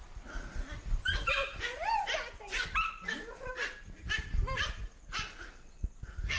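A puppy barking and yipping over and over in short, high calls while it play-fights with a bigger dog.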